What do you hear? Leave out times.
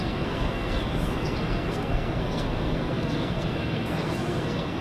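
Outdoor rooftop ambience: a steady low rumble of wind and distant city traffic, with birds chirping on and off.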